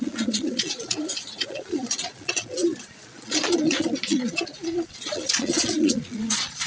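Racing pigeons cooing in their loft: several low, warbling coos overlap and follow one another throughout, with scattered short clicks among them.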